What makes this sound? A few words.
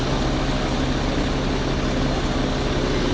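fire truck engine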